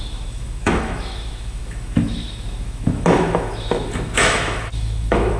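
A mallet tapping a temporary door hinge pin into a Cessna 172's aluminium door: five sharp knocks, about one a second.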